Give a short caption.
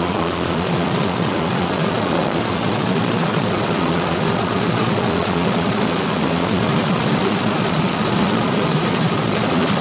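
Aluminum seine skiff's engine running loud and steady at high power under full towing load, the boat straining against a tow line tied to a piling, with churning water from the wash.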